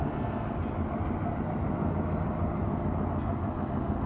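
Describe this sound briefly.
Steady low drone of a boat's engine passing on the river.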